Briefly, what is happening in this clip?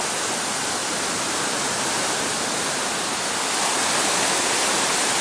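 Ocean surf breaking and washing up a sandy beach: a steady rushing wash that swells and eases gently as the waves come in.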